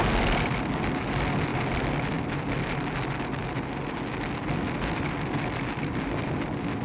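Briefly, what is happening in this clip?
Heavy wind buffeting on the microphone of a camera riding on a moving bicycle.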